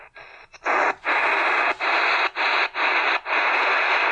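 AM static and hiss from a Tecsun PL-398BT portable radio's speaker as it is tuned between stations on the medium-wave band. After a near-quiet first second the hiss comes up, cuts out briefly about five times as the frequency is stepped, then runs on steadily.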